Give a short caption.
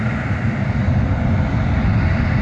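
Twin turbofan engines of an Airbus A300-600 freighter (Pratt & Whitney PW4158s) at takeoff power during the climb-out.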